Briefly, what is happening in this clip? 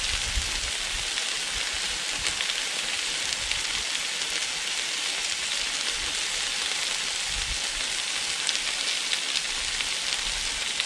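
Steak strips, bell peppers and onions sizzling on a 22-inch Blackstone flat-top griddle: a steady, fine crackling hiss.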